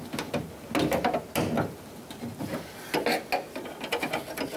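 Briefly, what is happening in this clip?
Irregular metallic clicks and light scrapes of a small angled pick working the spring-loaded retaining clip off the back of a Honda Civic's driver door lock cylinder.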